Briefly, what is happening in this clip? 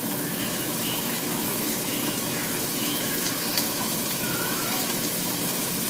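Julienned ginger frying in oil in a nonstick pan as it starts to caramelize. A soft, steady sizzle grows slowly louder.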